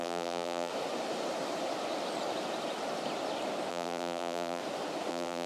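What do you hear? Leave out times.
Elbe floodwater pouring over a washed-out embankment edge and rushing past in a fast current: a steady, even rushing of water.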